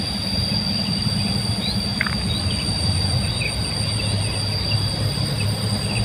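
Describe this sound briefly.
Insects trilling steadily in a farm field, one high pulsing trill over a steady high tone.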